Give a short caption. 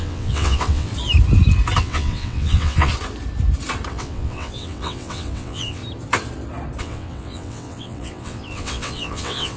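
Young guinea fowl pecking at feed in a wire cage.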